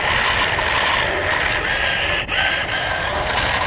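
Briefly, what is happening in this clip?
Plastic toy dump truck being pulled through sand.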